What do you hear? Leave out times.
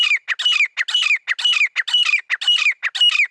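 Grey francolin calling.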